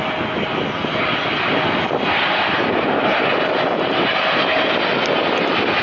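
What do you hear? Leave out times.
Boeing 777 twin-jet on landing approach with gear down: a steady jet-engine rumble with a faint whine on top.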